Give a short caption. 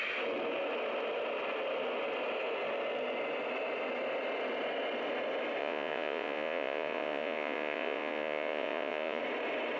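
Lionel O-gauge Union Pacific Big Boy 4004 locomotive's onboard sound system playing a long steam blowdown hiss as its smoke unit puffs from the cylinders.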